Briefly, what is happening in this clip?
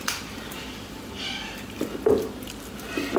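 Hand kneading and pressing soft butter in a glazed clay dish to squeeze out the thyme water: irregular wet squelches and light knocks against the dish.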